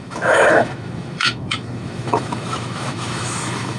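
Handling noise from a metal rhinestone necklace being set out: a short soft rustle, then two sharp clicks about a quarter of a second apart, followed by faint ticks and shuffling.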